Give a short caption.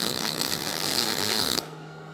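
Gas-shielded MIG welder laying short beads on steel square tubing.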